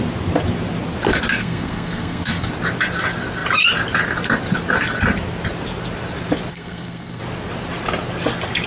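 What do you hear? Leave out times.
Young kittens, about three weeks old, mewing.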